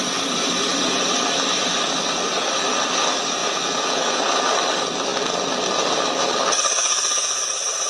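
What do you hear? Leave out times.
Attack helicopter turbine and rotor noise, including a Ka-52's, running loud and steady across several spliced clips.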